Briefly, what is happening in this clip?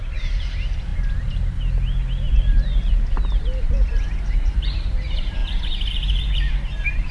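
Bushveld ambience: many small birds chirping with short rising and falling calls over a low steady rumble.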